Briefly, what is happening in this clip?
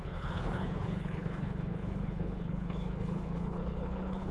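Old Yamaha Mio scooter's single-cylinder four-stroke engine running at a steady, even pitch while riding, under a constant rush of wind and road noise.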